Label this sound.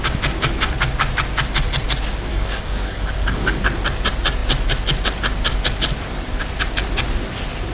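felting needle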